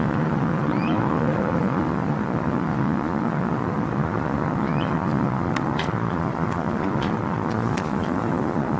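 Steady low motor rumble with a faint hum, with two short rising bird chirps and a few light ticks over it.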